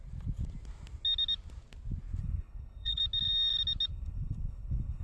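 Handheld metal-detecting pinpointer giving a short high beep about half a second in, then a rapidly pulsing beep for about a second, signalling a metal target close by in the loose soil. Soft crunching of earth being turned over by a gloved hand runs underneath.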